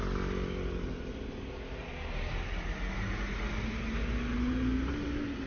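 City bus engine accelerating close by, its note rising steadily for a few seconds from about two and a half seconds in, over a steady low rumble of traffic on the wet road.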